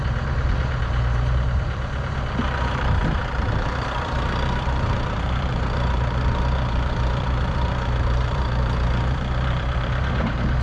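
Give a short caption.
Tractor diesel engine running steadily at low revs.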